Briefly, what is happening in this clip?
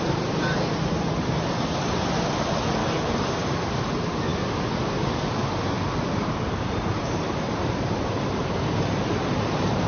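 Steady outdoor roar of road traffic, an even noise that stays at one level without breaks.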